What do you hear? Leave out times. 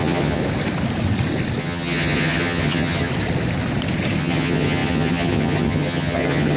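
Steady wash of sea water lapping against a rocky shore, with a few faint clicks.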